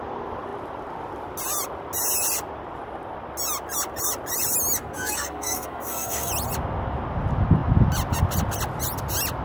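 Squeaking that imitates a distressed mouse, used to call a weasel in. It comes as several groups of very high-pitched squeaks, with a low rumble underneath in the second half.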